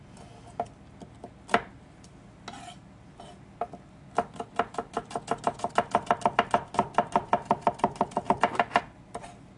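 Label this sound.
chopping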